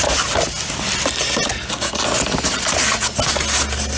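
Hands handling a corrugated cardboard shipping box: irregular light taps, rubs and scrapes of fingers on the cardboard, with a low hum coming in near the end.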